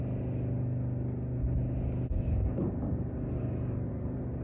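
A steady low hum runs throughout, with a few faint soft bumps and a click about two to three seconds in.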